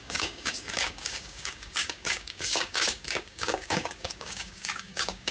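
A tarot deck being shuffled by hand: a quiet, irregular run of soft card-on-card clicks and flicks.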